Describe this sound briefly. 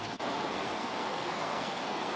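Steady rushing of a stream, with scattered wet clicks and smacks of pigs eating rice from a wicker basket.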